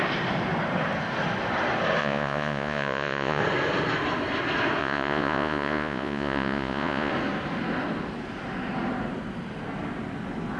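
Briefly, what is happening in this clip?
Jet aircraft engine noise runs loudly with a slow swell.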